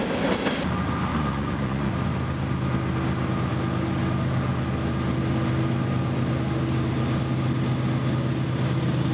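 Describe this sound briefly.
Covered hopper cars rolling across a steel girder bridge, wheels clattering over the rail joints.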